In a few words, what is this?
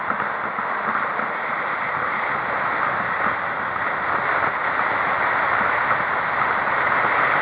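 vehicle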